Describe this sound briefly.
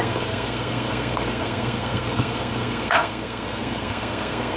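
Steak strips sizzling in a frying pan while a plastic spoon stirs them, with irregular sharp taps and scrapes of the spoon against the pan. The meat is browning.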